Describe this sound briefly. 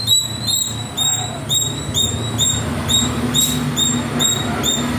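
Indian palm squirrel calling.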